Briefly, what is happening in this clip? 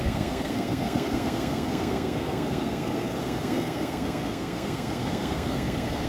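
Sea surf breaking and washing over rocks along the shore: a steady, loud rush of waves.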